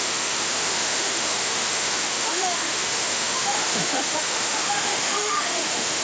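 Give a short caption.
Waterfall pouring into a rocky pool and shallow stream: a steady, unbroken rush of falling and running water.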